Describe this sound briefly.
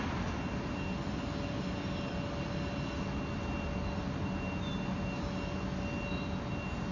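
Demag AC 350 mobile crane's diesel engine running steadily under lifting, with a repeating high warning beep.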